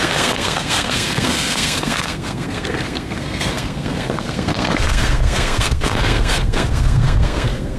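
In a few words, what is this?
sleeping bag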